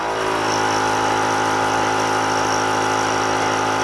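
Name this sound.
milling machine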